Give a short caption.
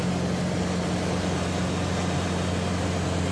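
Piston engine and propeller of a low-wing light aircraft droning steadily in flight, heard inside the cockpit along with the rush of air.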